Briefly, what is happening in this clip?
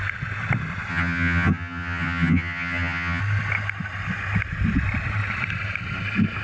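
Muffled underwater noise picked up by a camera in a waterproof housing on a snorkeling descent, a steady hiss and low hum broken by many scattered clicks and knocks.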